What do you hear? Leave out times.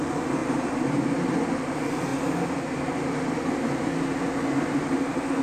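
Nagoya subway 3000 series train running between stations, heard from inside the car: a continuous rumble of wheels on rail with a steady hum that swells and eases as it goes.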